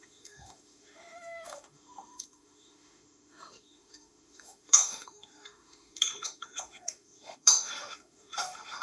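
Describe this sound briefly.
Metal fork clinking and scraping against a glass plate, with chewing between the sharp clicks, over a steady low hum.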